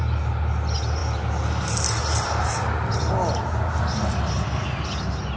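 Steady low hum of honeybees around an opened hive, with a few brief high chirps about two seconds in.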